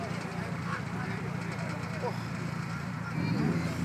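Car engines running steadily at the start line, with one revving up near the end, over the chatter of a crowd.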